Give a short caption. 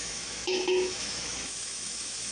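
Chicken pieces frying in oil in a stainless steel pot with a steady sizzle, stirred with a wooden spoon.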